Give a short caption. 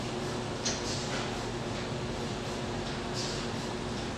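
Automated stator-production machinery running: a steady mechanical hum with a couple of held low tones, and a few short hisses over it.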